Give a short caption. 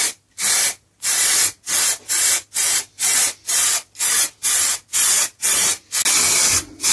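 A sanding sponge rubbed by hand over a sheet-metal gumball machine body in quick, steady back-and-forth strokes.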